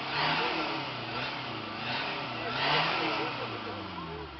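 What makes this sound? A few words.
car exhaust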